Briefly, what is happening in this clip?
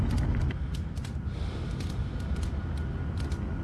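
Scattered irregular sharp clicks and ticks over a low rumble.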